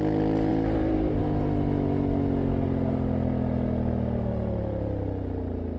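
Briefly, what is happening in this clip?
Honda CRF1100L Africa Twin DCT's parallel-twin engine running at road speed.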